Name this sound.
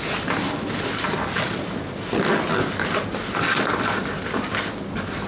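backpack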